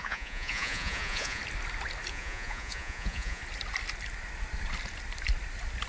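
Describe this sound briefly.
Seawater sloshing and splashing around and against a camera held at the surface, with a low rumble of water and wind on the microphone and many small splashes.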